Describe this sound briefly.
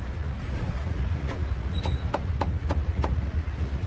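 Busy roadside market din.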